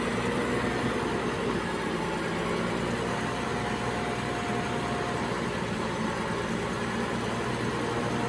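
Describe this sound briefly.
Heavy diesel earthmoving machinery running steadily, its engine note slowly rising and falling.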